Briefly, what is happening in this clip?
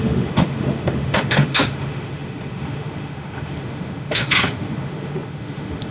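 Knocks and clatters of a sleeper-train berth being handled as its bedding is stripped, over the steady running hum of the moving train carriage.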